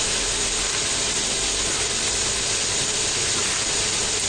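Steady background hum and hiss with a faint constant tone, unchanging throughout and with no distinct knocks or clicks.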